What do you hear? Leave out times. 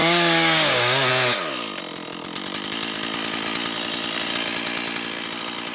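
Stihl chainsaw cutting through an old pine log at full throttle, its pitch wavering under load.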